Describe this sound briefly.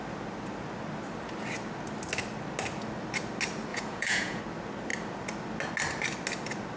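Kitchen utensils clicking and clinking against dishes.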